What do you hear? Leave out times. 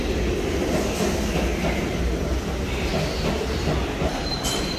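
New York City subway train moving through an underground station: a loud, steady rumble of wheels on rails.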